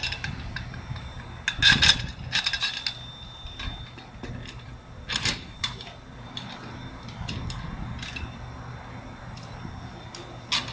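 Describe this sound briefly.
Scattered metallic clinks and knocks as a trampoline's steel enclosure pole and its bolts are handled and fitted against the frame leg.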